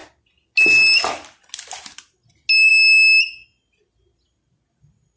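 Handheld metal detector's alarm sounding twice, each a steady high beep of about half a second, as it is swept over a gold ring: the signal that it has picked up metal. A burst of handling noise comes with the first beep.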